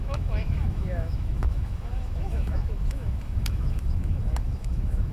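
Wind buffeting the microphone in a steady low rumble, with faint voices in the distance and a few sharp taps.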